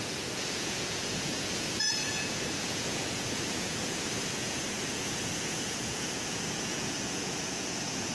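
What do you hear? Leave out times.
Floodwater pouring through dam spillway gates and churning in the river below, a steady rush of water.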